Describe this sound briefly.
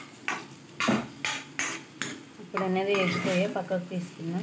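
Steel ladle knocking and scraping against a metal pan, a string of sharp clinks, while cashews and raisins fry in ghee with a faint sizzle.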